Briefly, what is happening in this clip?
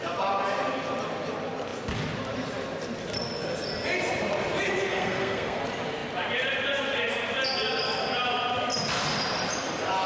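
A basketball bouncing on a wooden gym floor during play, with players' voices echoing around a large hall.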